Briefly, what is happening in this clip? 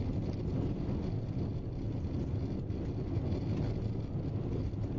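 Vehicle driving along a gravel road, heard from inside the cabin: a steady low rumble of tyres and engine.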